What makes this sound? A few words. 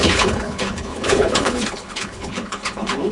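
pigeon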